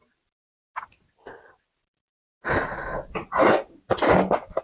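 A mouthful of noodles slurped in noisily, starting a little past halfway: a hissing draw, then two sharp slurps.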